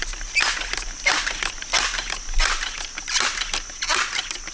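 Benjamin 392S multi-pump .22 pellet air rifle being pumped: a sharp clack from the pump lever about every 0.7 seconds, seven strokes in a row. Crickets chirr steadily behind.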